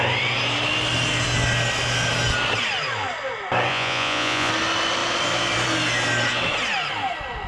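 Electric power saw cutting through wooden boards twice. Its whine rises as the blade spins up and falls away as each cut finishes.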